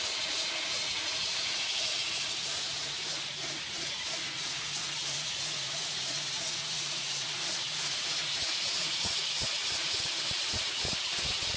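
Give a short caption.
BOPP tape slitting and rewinding machine running: a loud, steady hiss of tape film running over the rollers, with a low steady hum from the drive.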